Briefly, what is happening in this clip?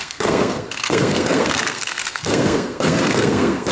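Aerial fireworks going off in quick succession.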